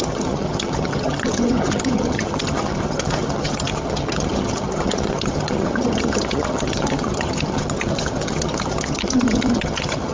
Lithuania, Ginuciai, melting snow
snow melts on the roof of old watermill